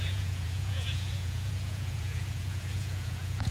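Steady low rumble of background ambience under the match broadcast, with a couple of sharp knocks near the end.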